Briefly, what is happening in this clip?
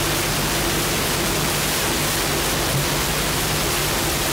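Loud, steady hiss of noise with a low hum under it that does not change.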